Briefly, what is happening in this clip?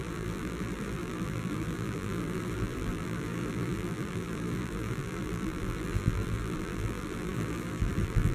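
Steady rumbling background noise with no clear tone or rhythm.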